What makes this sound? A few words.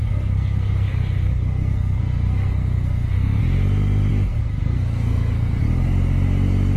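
motorcycle engine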